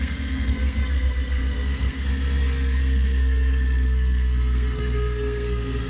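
Drag car running at speed, heard from under the car at the rear axle: a heavy low rumble with a thin whine that falls slowly in pitch.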